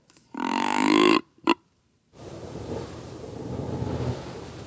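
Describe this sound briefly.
A pair of whitetail deer antlers being rattled together.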